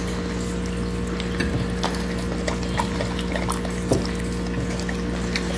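A dog licking and chewing pizza scraps off a plate: many short wet clicks and smacks. Under it runs a steady low hum.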